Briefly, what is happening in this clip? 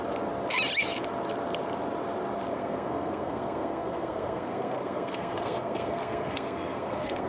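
Scattered short clicks and squelches of a child biting and sucking jelly out of a soft plastic jelly pouch, over a steady faint room hiss with a thin hum.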